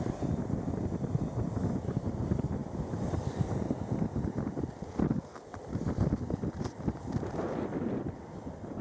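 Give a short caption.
Boeing 737-500's CFM56 turbofan engines running as the jet rolls away down the runway, a continuous rumble with a faint high hiss. Wind buffets the microphone.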